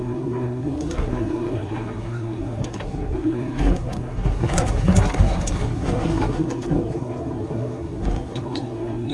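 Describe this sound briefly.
Scania timber truck's hydraulic log crane at work: a steady hum from the engine-driven hydraulics.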